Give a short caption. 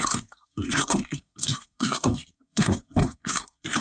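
Clear glitter slime with small beads being squeezed and kneaded by hand, making sticky squishing sounds with clicks and pops in irregular bursts.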